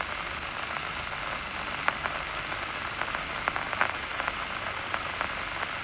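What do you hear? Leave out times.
Steady hiss with a few faint scattered clicks from the loudspeaker of a nerve-impulse audio monitor wired to a locust's nerve cord. The cord is at rest, with no large spikes.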